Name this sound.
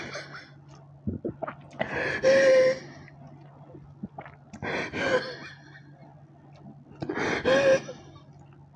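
gasping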